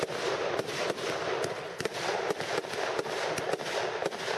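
Aerial fireworks bursting overhead: many sharp cracks several times a second over a continuous dense crackle from glittering star effects.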